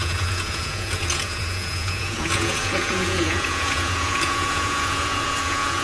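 Electric kitchen mixer running steadily, a continuous whirring motor with a low hum and a slight shift in tone about two and a half seconds in.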